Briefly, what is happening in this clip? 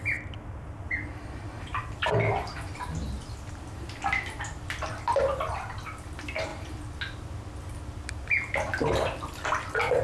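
Ducklings peeping in short high chirps, again and again, as they paddle in bathwater. A few louder knocks come through.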